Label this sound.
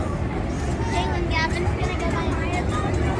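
roller coaster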